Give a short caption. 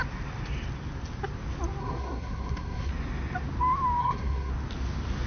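Young chickens vocalizing.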